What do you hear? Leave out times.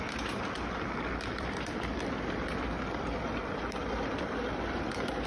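Model train rolling on its track loop: a steady rumble from the running cars, with many irregular sharp clicks as the wheels pass over the rail joints.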